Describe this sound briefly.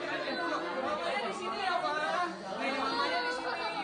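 Several people talking over one another in a room: indistinct chatter.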